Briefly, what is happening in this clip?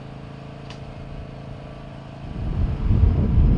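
Engine of a John Deere Z500-series zero-turn riding mower, first a steady low hum.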